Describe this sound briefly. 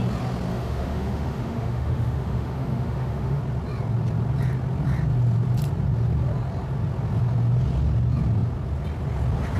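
A steady low rumbling hum that swells and fades slowly.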